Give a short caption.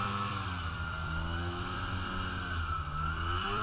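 Snowmobile engine running under throttle.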